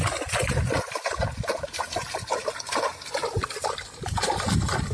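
Pond water splashing and trickling as a fine-mesh hand net is swept through the shallows, with many small irregular splashes.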